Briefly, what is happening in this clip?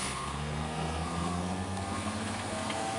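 Heavy diesel truck engine labouring under load, climbing a steep wet hairpin.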